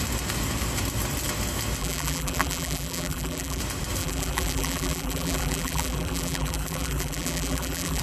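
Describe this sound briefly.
Flux-cored arc welding on steel plate, a vertical-up (3G) weld.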